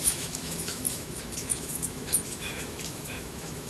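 A dog gnawing on a chew, heard as faint scattered clicks. A brief faint high whine comes about two and a half seconds in.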